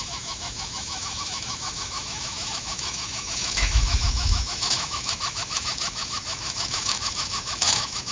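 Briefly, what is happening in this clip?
Lesser coucal nest: a steady, fast buzzing trill from the downy chick begging as it is fed runs for the first two-thirds.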